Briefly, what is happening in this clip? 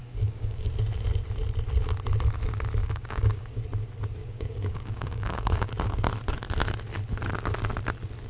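Small twisted-wire bristle brush rubbed and scratched against a foam-covered microphone, giving a dense crackly scratching with a heavy low rumble.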